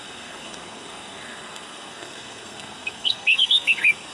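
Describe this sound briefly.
Red-whiskered bulbul singing.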